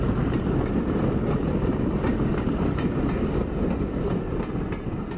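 A train running along the track: a steady rumble with wheels clicking irregularly over the rail joints, beginning to fade near the end.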